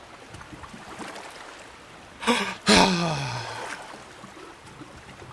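A man's wordless vocal reaction about two seconds in: a short sound, then a longer, louder one falling in pitch, a stunned sigh.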